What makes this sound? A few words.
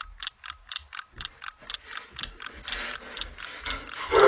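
ticking clock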